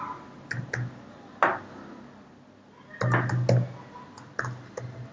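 Computer keyboard typing: soft, irregular keystroke clicks, with a quicker run of keys about two and a half seconds in.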